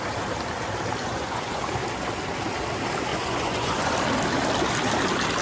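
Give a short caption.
Shallow rocky stream rushing and splashing over boulders and small cascades, close to the microphone.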